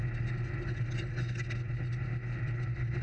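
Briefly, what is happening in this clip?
Off-road vehicle engine running steadily.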